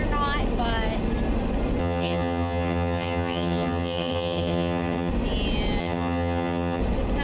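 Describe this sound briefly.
A woman's voice inside a moving car, over the car's steady road and engine noise.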